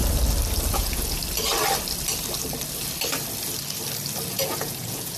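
Chopped onions and cumin seeds sizzling in hot oil in a kadai, with a spatula scraping and stirring through them several times, the longest scrape about two seconds in.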